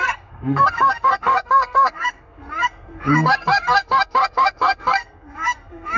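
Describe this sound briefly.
Goose calling on short-reed goose calls.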